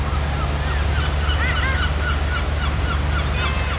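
Several birds calling in short, quick, arched chirps that overlap one another, over a steady low rumble.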